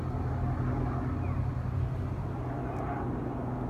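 A steady low mechanical hum, unchanging in pitch, over a bed of outdoor noise.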